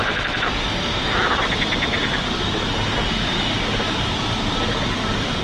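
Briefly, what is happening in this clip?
Airbus A321neo's jet engines on departure: a steady roar that slowly fades.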